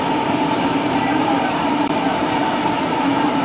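Commercial gas wok burner running with a steady roar.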